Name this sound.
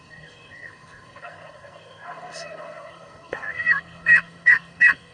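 turkey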